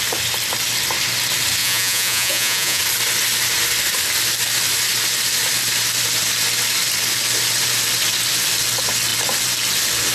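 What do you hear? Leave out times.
Hot oil sizzling steadily in a frying pan as raw seasoned chicken pieces are laid in to sear.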